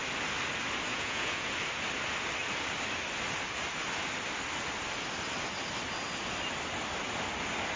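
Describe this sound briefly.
Rushing water of a mountain stream cascading over rocks, a steady hiss.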